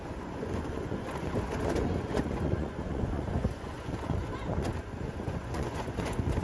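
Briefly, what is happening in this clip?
Motor scooter riding along a concrete lane, its engine and road noise overlaid by heavy wind buffeting on the microphone.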